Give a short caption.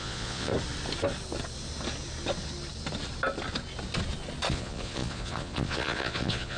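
Concrete roof tiles clinking and knocking as they are handled and set in place: scattered, irregular light taps.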